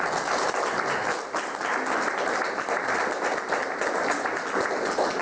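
Audience applauding: a dense patter of many hands clapping that thins out near the end.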